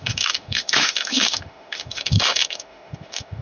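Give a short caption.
Foil wrapper of a trading-card pack crinkling and tearing as it is ripped open by hand.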